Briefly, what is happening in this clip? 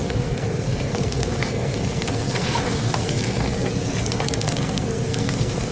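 Methanol fire tornado burning in a spinning mesh cylinder: a steady sizzling rush of flame with frequent small crackles, over a steady low hum.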